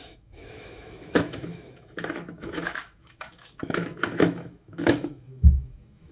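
Plastic clicks and clatter of a Panasonic RX-C45LE boombox's cassette deck being worked by hand: the door opening, a compact cassette lifted in the well and the door shutting, as a string of separate sharp clicks with one duller thump near the end.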